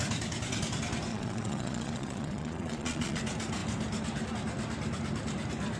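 Small river boat's engine running steadily, a low even hum with a fast, regular clatter.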